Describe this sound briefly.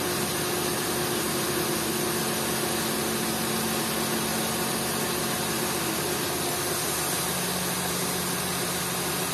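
Diesel engine of an XCMG 50-ton mobile truck crane running steadily, with a hum that shifts in pitch now and then.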